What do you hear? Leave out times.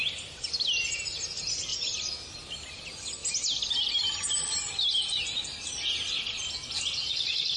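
Several small birds chirping and singing, with busy overlapping high trills and tweets.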